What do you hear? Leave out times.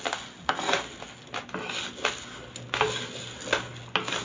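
Crunching of raw white rice grains being chewed close to the microphone, mixed with a metal spoon clinking and scraping as it scoops dry rice.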